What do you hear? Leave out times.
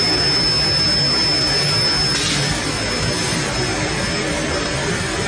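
Vacuum cleaner running steadily with a thin high whine.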